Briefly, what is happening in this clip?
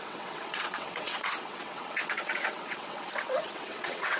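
Irregular clicks and knocks from a mortise door lock, its key and its handle being worked by hand.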